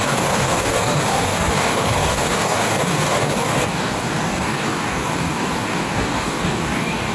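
Mountain stream rushing over rocks, a loud, steady rush of water. About four seconds in it drops suddenly to a softer, steady rush.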